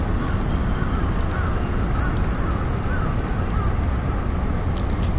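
Steady low outdoor background rumble. Over it, from about half a second to three and a half seconds in, a bird gives a series of short wavering calls.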